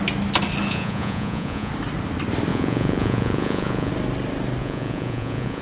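Steady low motor hum, like an engine idling nearby, with two light metal clinks of serving tongs about half a second in.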